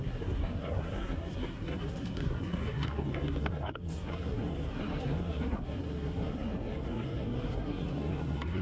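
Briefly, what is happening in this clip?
A gondola cabin running through the lift terminal: a steady low machinery hum and rumble with small rattles and clicks throughout, and muffled voices.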